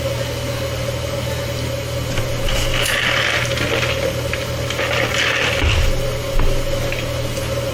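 A steady low hum of background noise runs throughout. Brief hissy noises come about two and a half and five seconds in, and a single knock about five and a half seconds in.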